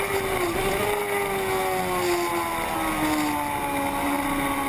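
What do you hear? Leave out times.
600 cc racing motorcycle engine running at high revs, its pitch sinking and climbing several times as it slows for and drives out of corners.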